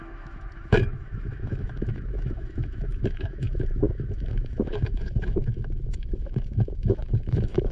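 Underwater, a speargun fires with one sharp crack about half a second in. It is followed by a steady run of muffled knocks and crackles as the speared coral trout thrashes against the reef and the diver moves in.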